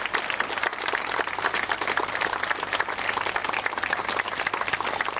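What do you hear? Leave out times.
Audience applauding.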